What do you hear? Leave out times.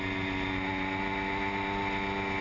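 Triumph Daytona 675 three-cylinder engine at racing speed, its pitch climbing through the gears with quick drops at each upshift.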